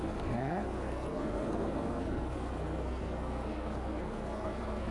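Fishing boat's engine running with a steady low hum under an even hiss of wind and water; a short snatch of a voice about half a second in.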